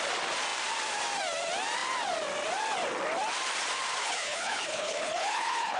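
Racing quadcopter's motors and propellers whining, heard from on board, the pitch swooping up and down again and again as the throttle changes.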